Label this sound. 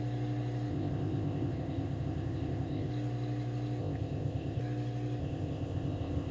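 hum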